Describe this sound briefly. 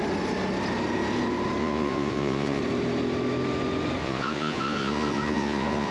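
Go-kart motor driven hard around a track.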